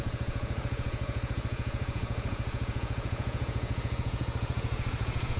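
Kymco KRV 180 scooter's single-cylinder engine idling with a steady, even low pulse, swelling briefly about four and a half seconds in.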